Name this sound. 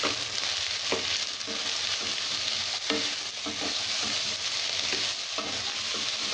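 stir-frying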